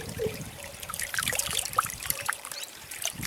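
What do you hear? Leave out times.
Small splashes and trickling of water as hands scoop from a shallow rocky stream.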